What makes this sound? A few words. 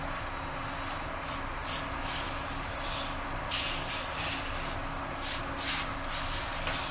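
razor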